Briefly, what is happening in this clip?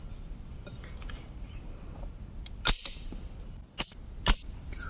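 Insects trilling steadily in a high, rapidly pulsing chorus.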